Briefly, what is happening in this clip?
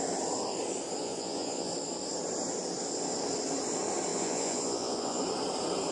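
Butane gas torch flame burning steadily: a constant, even rushing noise with no breaks.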